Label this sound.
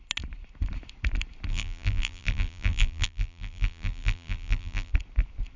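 harness camera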